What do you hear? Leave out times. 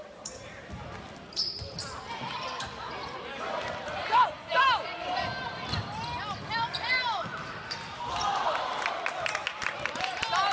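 Basketball game on a hardwood gym floor: the ball bouncing, sneakers squeaking in short rising-and-falling chirps, and spectators' voices.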